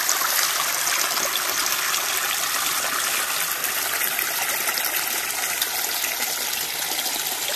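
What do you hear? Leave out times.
Small mountain creek running low, a steady trickle and gurgle of flowing water.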